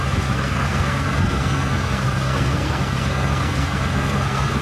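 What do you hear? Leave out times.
A boat's motor running steadily as the boat travels.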